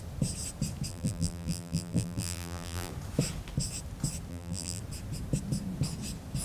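Marker pen writing on a whiteboard: a quick run of short, high-pitched strokes with small taps as an equation is written out.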